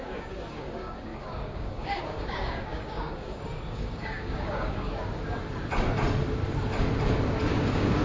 Ruifang Station, New Taipei City, Taiwan - In the train station platform
In the train station platform
Sony PCM D50+ Soundman OKM II